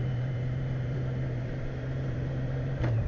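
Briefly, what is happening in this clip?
Honda GL1800 Gold Wing's flat-six engine under way with wind rushing past.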